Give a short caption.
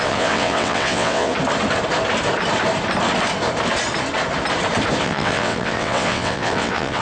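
Narrow-gauge forest railway train rolling on the track, its wheels clacking over the rail joints.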